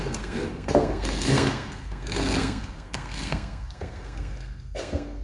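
Footsteps walking across a hard floor, a string of sharp steps.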